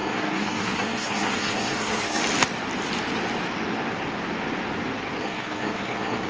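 A steady hiss, with a few light clicks and one sharp click about two seconds in.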